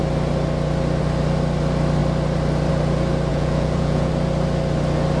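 Heavy construction machinery engine running at a steady speed: a constant low drone with a steady higher whine above it.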